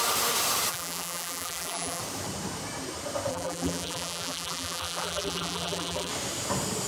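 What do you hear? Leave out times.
The Sir William Prescott triple-expansion steam engine running.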